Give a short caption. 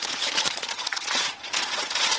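A zip-top plastic bag of chicken being squeezed and kneaded by hand to work in the marinade.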